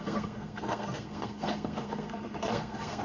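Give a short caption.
A papercraft model being handled by hand, its tabs tucked into slits.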